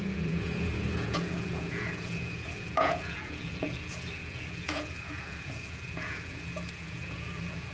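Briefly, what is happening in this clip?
Chopped onions frying in oil in a non-stick wok, sizzling steadily while a slotted spatula stirs and scrapes them.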